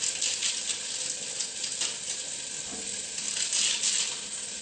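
Tomato-and-chilli masala sizzling as it fries in a pan on a gas stove, with irregular crackles over a steady hiss and a run of louder crackles about three and a half seconds in.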